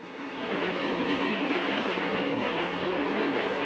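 A steady, dense rushing noise that swells during the first second and then holds level, with no voice in it.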